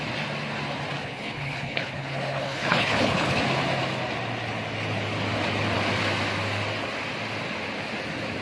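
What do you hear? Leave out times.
Ocean surf washing and breaking on the shore.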